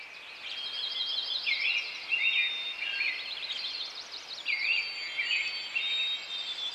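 Several birds singing at once. One bird repeats a short phrase of three swooping notes about every three seconds, over high trills and thin whistles from the others.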